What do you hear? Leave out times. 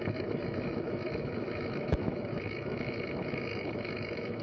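Steady rush of wind over the microphone of a camera riding on a track bike, with the hum of tyres rolling on the wooden velodrome boards.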